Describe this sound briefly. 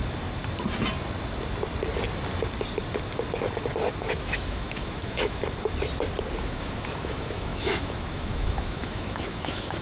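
Outdoor woodland ambience: a steady high-pitched insect drone throughout.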